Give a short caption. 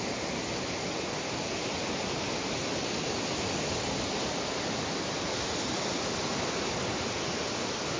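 Ocean surf breaking and washing on a beach: a steady rushing that swells and eases slowly, with no other distinct sound.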